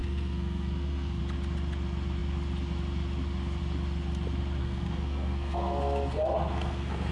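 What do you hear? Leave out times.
A horse's hooves on the dirt arena.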